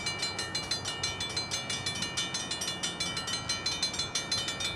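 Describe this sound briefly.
Railroad grade-crossing bell ringing in a steady, regular repeating pattern.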